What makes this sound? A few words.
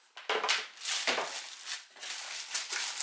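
plastic bag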